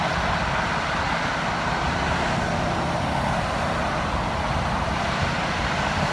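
Steady interstate highway traffic noise with a continuous low engine rumble.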